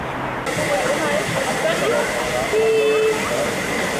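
Narrow-gauge steam locomotive hissing steam, a steady hiss that starts about a second in: the boiler is at working pressure. A short steady tone sounds near three seconds in.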